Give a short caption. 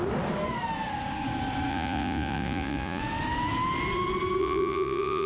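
The brushless motors and propellers of a 5-inch FPV freestyle quadcopter whining with the throttle.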